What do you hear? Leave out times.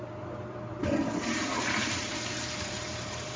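A tank toilet flushing.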